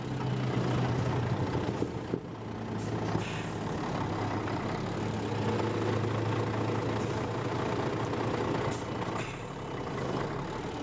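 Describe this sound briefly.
MAN truck's diesel engine running steadily at low revs as the heavy truck rolls slowly over a small steel pot, with a few sharp knocks as the pot is crushed flat under the tyres.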